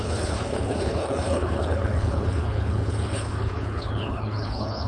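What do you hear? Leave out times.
Distant whine of an E-flite Habu's electric ducted fan as the RC jet flies past and away, its high pitch bending up and down as it passes, over a steady low rumble of wind on the microphone.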